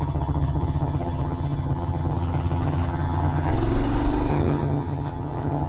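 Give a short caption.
Motorcycle engine running steadily while riding, a fast even pulsing beat.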